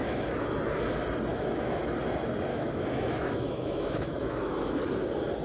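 Handheld butane torch's blue flame jetting steadily as it scorches the surface of pine log-slice coasters to bring out the grain. A single sharp click about two-thirds of the way through.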